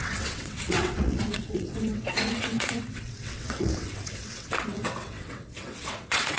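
Plastic CD jewel cases being handled and set against each other: scattered clicks and light clattering knocks, the sharpest a little before the end.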